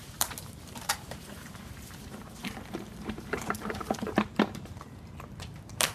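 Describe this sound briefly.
Crocodiles crunching snail shells and crabs in their jaws: irregular sharp cracks and snaps.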